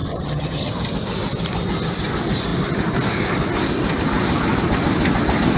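Miniature steam locomotive hauling a train of passenger cars along the track, growing steadily louder as it approaches.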